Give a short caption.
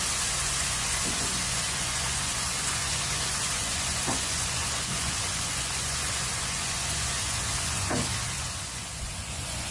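Food sizzling steadily in hot oil in a pan.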